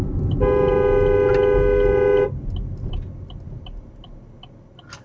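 A car horn blows one steady blast of about two seconds, two notes sounding together, over the car's road rumble. A turn signal ticks about three times a second, and the road rumble fades as the car slows.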